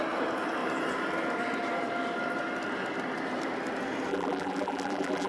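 LGB G-scale model train, a DR class 132 diesel locomotive model hauling passenger coaches, rolling steadily along the track with a faint whine.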